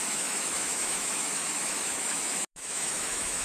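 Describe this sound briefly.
Heavy rain pouring onto a waterlogged lawn and standing puddle water: a steady, dense hiss of splashing drops.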